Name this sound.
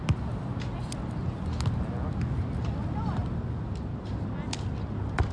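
ball game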